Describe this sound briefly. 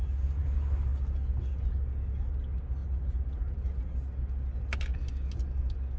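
Steady low rumble of a car being driven, heard from inside the cabin.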